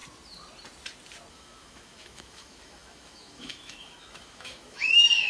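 Canaries in an aviary giving faint, scattered chirps. Near the end comes one louder, drawn-out call that arches high and then slides down in pitch.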